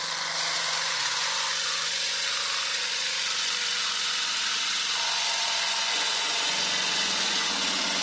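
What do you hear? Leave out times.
Corded Ryobi jigsaw running and cutting through a board, a steady buzzing saw noise with no break.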